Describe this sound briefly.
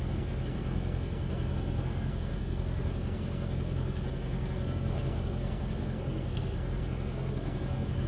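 Outrigger fishing boat's engine running steadily at a constant low, throbbing pitch while the boat trolls, with no change in speed.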